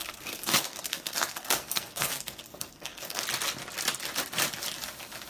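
Crinkly plastic wrapping crackling and rustling as it is torn open and pulled off a toy wand's cardboard box. The crackles come in a dense, irregular run.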